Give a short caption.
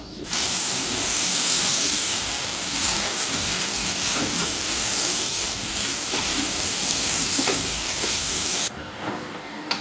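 Dairy milking machinery.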